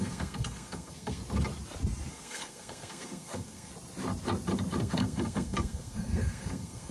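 Irregular metal clinks, knocks and rattles from hand work on a truck's leaf-spring eye and hanger, with low thuds between them.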